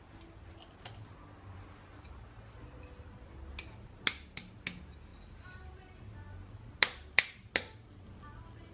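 Six sharp clicks in two quick groups of three, about four seconds in and again about seven seconds in, as a plastic oyster sauce bottle is handled upside down and squeezed over a bowl.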